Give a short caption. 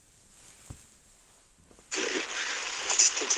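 Loud, harsh voice-like sounds in four bursts.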